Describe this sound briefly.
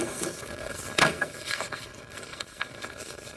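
Room noise with small knocks and rustles as paper ballots are collected from the tables.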